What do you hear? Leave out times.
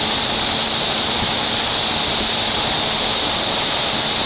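Conveyor drive machinery with a MagnaDrive magnetic coupling running at speed: a loud, steady, unchanging machine noise with a steady low hum.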